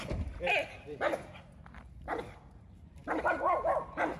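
A small dog barking in short bursts, a few spaced barks and then a quick run of them near the end.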